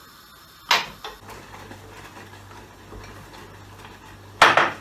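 Two sharp clinks of a metal whisk against a glass mixing bowl of pancake batter, about a second in and again near the end, over a faint steady hum.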